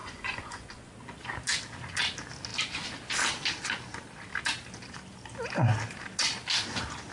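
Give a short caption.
Close-up eating sounds: chewing with irregular mouth smacks and clicks, and chopsticks picking at noodles.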